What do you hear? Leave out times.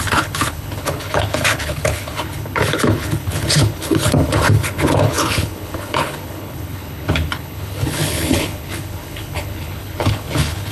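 Hands handling the rigid cardboard packaging of a phone's presentation box: scattered light taps, knocks and rustles as a cloth pouch, a red box and the inner tray are lifted and moved, over a low steady hum.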